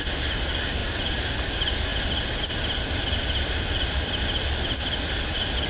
hampi night sounds - night sounds
a bit off the path coming back from a cafe over looking the river at night - feb. 2008
karnatika, india